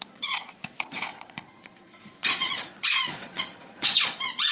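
Squeaky toy being squeezed repeatedly in a pitbull puppy's mouth as it chews and plays: a few short squeaks, then several louder, longer squeaks in the second half.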